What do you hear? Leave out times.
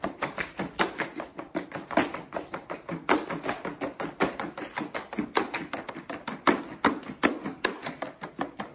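Tap shoes striking portable wooden tap boards in quick, rhythmic footwork: a dense run of sharp clicks and taps with stronger accents.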